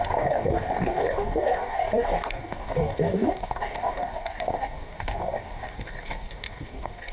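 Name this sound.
underwater bubbles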